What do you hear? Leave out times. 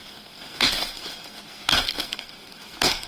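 Blade chopping into a standing tree trunk by hand.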